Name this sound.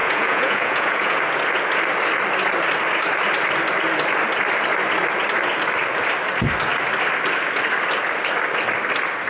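applause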